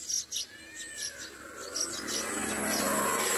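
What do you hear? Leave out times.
Yellow-vented bulbul nestlings begging for food with rapid, high-pitched chirps.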